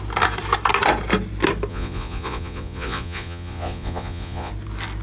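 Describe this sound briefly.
Hands handling hard plastic toy cases.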